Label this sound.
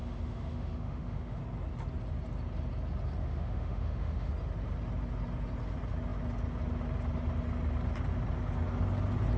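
truck engine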